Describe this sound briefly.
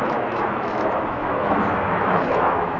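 F-16 fighter jet's engine noise as it flies past.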